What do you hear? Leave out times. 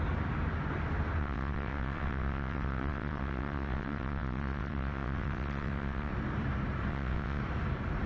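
Steady low rumble of tyre and engine noise heard from inside the cabin of a moving car.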